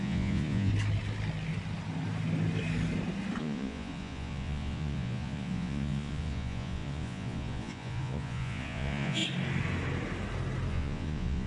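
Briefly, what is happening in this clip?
Motor vehicle engine running close by, a steady low hum that shifts up and down in pitch, over general road noise.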